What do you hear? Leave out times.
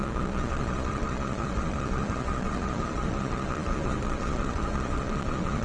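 Vehicle engine idling steadily, heard from inside a vehicle's cab.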